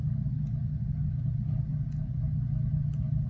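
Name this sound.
sticker sheets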